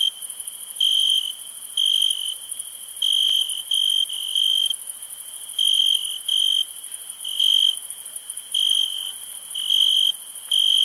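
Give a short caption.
Insects chirping.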